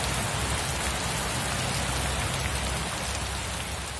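Heavy rain falling in a steady, even downpour.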